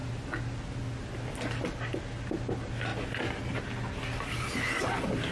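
Plastic protective sleeve crinkling and rustling as an art print is worked out of it by hand, in scattered small clicks and scrapes, a few sharper ones about halfway through, over a faint steady low hum.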